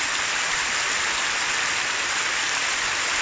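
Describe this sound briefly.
Shallow mountain river running over a rocky bed: a steady, even babble and rush of water.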